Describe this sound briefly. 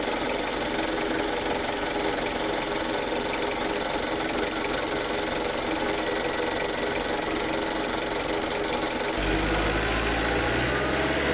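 A Mazda MPV's WL-T 2.5-litre four-cylinder turbodiesel idling steadily, its alternator not charging because the drive belts have gone slack.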